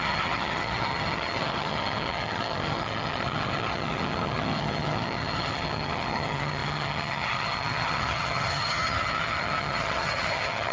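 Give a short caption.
Boeing 767-300 freighter's jet engines running loud and steady at close range, with a high steady whine over the noise.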